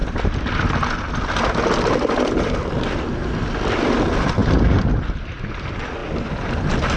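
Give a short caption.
Wind rushing over the microphone, with the continuous rumble and rattle of a mountain bike riding down a rough downhill trail.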